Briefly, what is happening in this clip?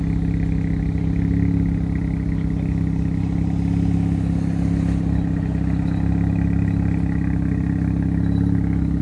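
Car engines idling at close range.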